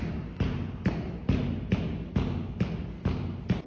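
Medicine ball tapping the floor mat on alternate sides during fast Russian twists: a steady run of thuds, about two a second.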